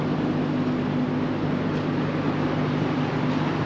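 Steady road traffic noise from a busy multi-lane road, with a steady low hum running under it.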